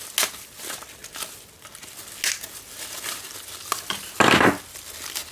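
Foil laminate pouch of a lithium-polymer battery cell being peeled and torn off by hand in plastic gloves, crinkling throughout. Sharp tearing snaps come about half a second in and midway, with a longer, louder tear about four and a half seconds in.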